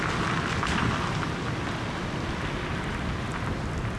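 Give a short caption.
A Toyota Prius driving away on a wet road.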